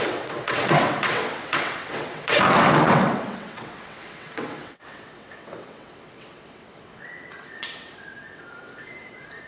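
Wooden dresser drawers and panels knocked and set down, a quick series of sharp wooden knocks. A louder clatter and scrape about two and a half seconds in, as a piece is shifted or dropped. It goes quieter after that, with a few faint high notes toward the end.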